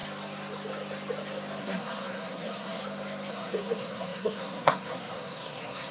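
Aquarium filters and pumps running: water trickling and splashing steadily over a low electrical hum, with one sharp click about four and a half seconds in.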